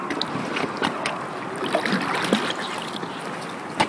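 Kayak gliding on a creek, water washing steadily around the hull, with a few short sharp knocks, the loudest near the end.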